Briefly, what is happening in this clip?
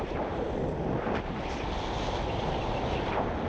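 Steady wind rush buffeting the microphone, from a car driving at speed.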